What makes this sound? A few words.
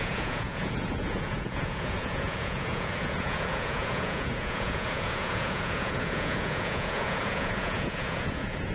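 ocean waves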